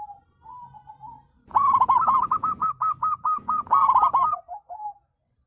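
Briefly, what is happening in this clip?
Zebra doves (perkutut) singing.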